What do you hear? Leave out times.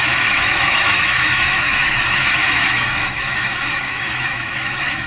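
Renault Mégane RS 265's turbocharged 2.0-litre four-cylinder engine running at speed under heavy wind and road noise, heard from a camera mounted outside the car.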